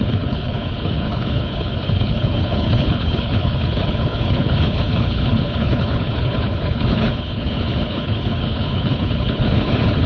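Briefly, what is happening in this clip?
Motorcycle engine running under way at low road speed.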